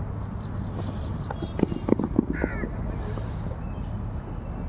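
Outdoor field ambience: a steady low rumble, a quick cluster of sharp knocks about two seconds in, and a few short high calls.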